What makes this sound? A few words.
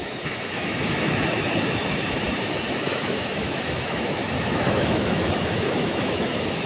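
ocean surf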